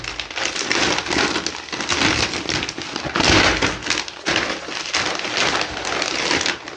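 White plastic mailer bag crinkling and rustling as hands handle and open it, with one sharp, louder crackle about three and a half seconds in.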